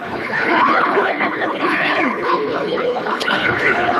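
Many voices of children and adults chattering at once, overlapping and unbroken, as a group plays in a swimming pool.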